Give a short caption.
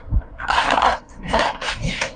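Brown paper mailer bag crinkling and rustling in irregular bursts as it is pulled and torn open by hand.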